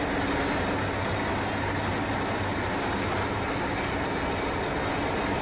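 Engine of a Hastings diesel-electric multiple unit idling at the platform: a steady, even drone with a low hum.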